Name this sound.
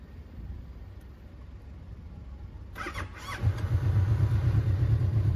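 motorcycle engine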